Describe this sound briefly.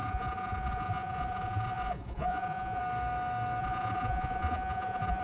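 Electric windscreen washer pump on an Audi A6 allroad whining steadily as it is run to test the new install.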